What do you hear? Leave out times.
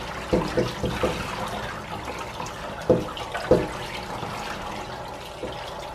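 Kitchen tap water running onto chopped wild spinach (fumbwa) leaves in a stainless steel mesh colander, splashing into the sink while hands work the leaves under the stream. A steady hiss, broken by several short knocks.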